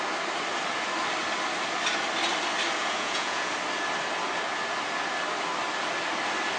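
Steady machine noise from a running glass roller-coating and UV curing line: an even rushing sound with a faint steady whine. A few light knocks come about one and a half to three seconds in.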